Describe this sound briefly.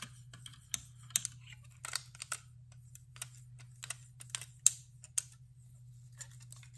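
Irregular clicks and small knocks of a folding knife and a KME sharpener's metal clamp being handled.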